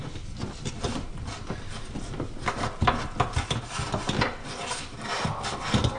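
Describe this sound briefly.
Plastic hose being pulled and fed through a drilled hole in a fiberglass boat deck, rubbing and scraping against the edge of the hole, with small handling clicks and knocks.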